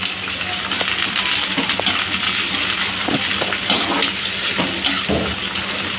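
Sliced onions with green chillies and ginger sizzling in hot oil in a metal kadhai, with a spatula scraping and clicking against the pan as they are stirred.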